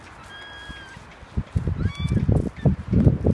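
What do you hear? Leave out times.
Short bird calls, many in a row and some gliding in pitch, over a faint steady rush.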